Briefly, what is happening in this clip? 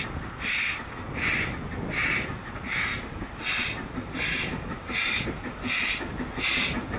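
LMS Coronation Class 4-6-2 steam locomotive 46233 'Duchess of Sutherland' working hard toward the listener.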